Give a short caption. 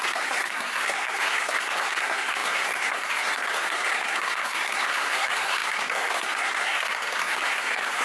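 A large audience clapping hands in a steady, sustained round of applause.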